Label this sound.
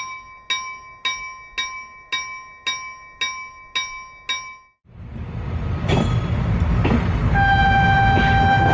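train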